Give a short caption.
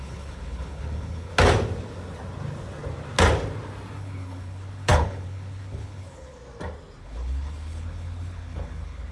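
Heavy earthmoving machine's diesel engine running, its sound swelling and dropping in spells as the load changes.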